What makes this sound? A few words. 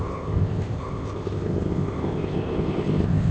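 road traffic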